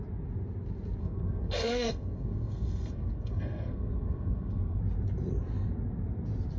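Steady low rumble inside a car, with one short vocal burst about one and a half seconds in from a person with a heavy cold.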